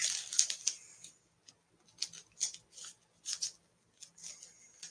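Pokemon trading cards being handled: short scattered rustles and light clicks as cards are moved and slid about.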